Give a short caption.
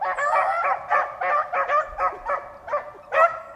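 A pack of beagles giving voice while trailing a rabbit: rapid, overlapping short barks from several hounds.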